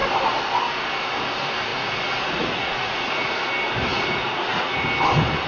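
Pet grooming dryer blowing steadily through its hose nozzle: a continuous rush of air with a faint high whine on top.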